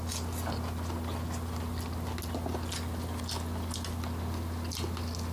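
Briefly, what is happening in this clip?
Close-up eating sounds of grilled chicken and rice eaten by hand: chewing, biting and small wet clicks.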